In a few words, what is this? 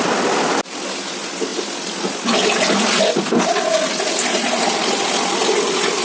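water tap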